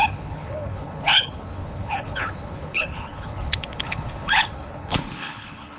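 Beagles baying on and off as they run a rabbit, then one sharp, loud shot from a .410 shotgun about four and a half seconds in.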